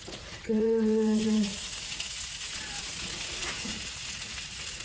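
Raw cinnamon roll dough sizzling steadily on the hot plates of an open electric waffle iron as more pieces are set down.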